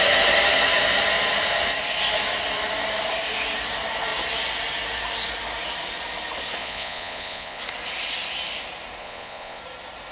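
Class 350 Desiro electric multiple unit running away round a curve, its electric traction whine loud at first and fading as it recedes. About six brief high wheel hisses and squeals break in along the way.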